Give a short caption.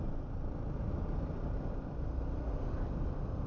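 Yamaha MT-15 motorcycle cruising at a steady speed, its 155 cc single-cylinder engine running evenly under a steady rush of wind and road noise.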